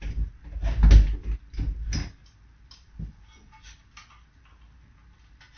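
Knocks and clicks of the Yale Conexis L1 smart lock's handle assembly being fitted and lined up against the door, busiest in the first two seconds, then a few faint ticks.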